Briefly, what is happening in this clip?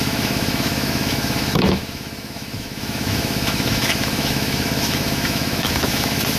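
An air compressor feeding roofing nailers runs with a steady low drone. Scattered light clicks sound over it.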